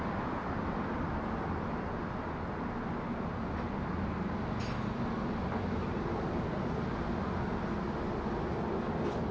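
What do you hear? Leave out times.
Airbus A380 jet airliner passing overhead at a few thousand feet on its approach, heard as a steady, even rumble of distant jet engine noise.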